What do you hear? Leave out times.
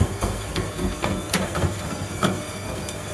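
Screwdriver taking out the screws at the back of a washing machine's top panel.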